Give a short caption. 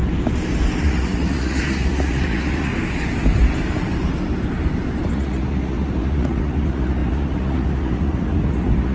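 A steady low outdoor rumble.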